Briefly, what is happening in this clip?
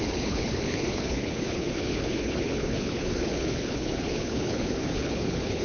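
Steady, even rushing outdoor noise with no distinct events.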